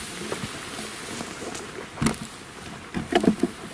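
Footsteps swishing through tall grass, with a sharp rustle about two seconds in and a quick cluster of rustles and knocks near the end.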